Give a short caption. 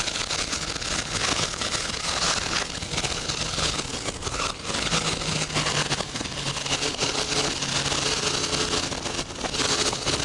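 Yamaha FZ-09's three-cylinder engine running on the move, with heavy wind noise on the microphone. The engine pitch shifts several times.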